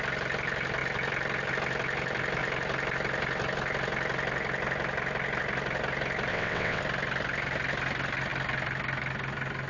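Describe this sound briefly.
The engine of a 2001 Toyota Toyoace light truck running steadily at idle, with a constant busy clatter.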